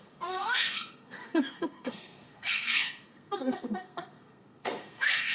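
A baby laughing in about five separate bursts, the loudest near the end.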